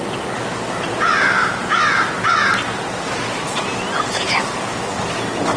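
A crow cawing three times in quick succession, harsh calls well under a second apart.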